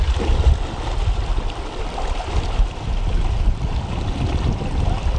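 River current rushing steadily around the feet of a wading angler, with a low, uneven rumble of wind buffeting the microphone.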